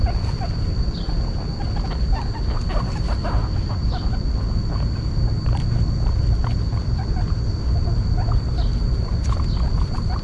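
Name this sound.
young animals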